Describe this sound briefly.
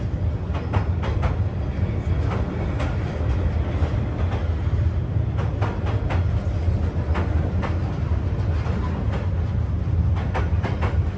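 Passenger train carriages rolling past at very close range: a steady low rumble of steel wheels on rail, broken by irregular clacks over the rail joints.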